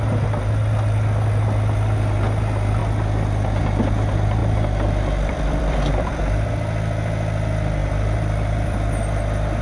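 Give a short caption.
Drott Komatsu D31-S crawler loader's diesel engine running steadily at idle.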